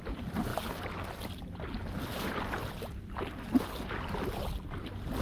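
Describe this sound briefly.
Wind buffeting the microphone over shallow seawater washing at the shoreline.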